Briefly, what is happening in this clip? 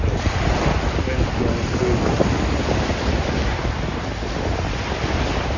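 Small waves breaking and washing up a sandy beach, with wind buffeting the microphone.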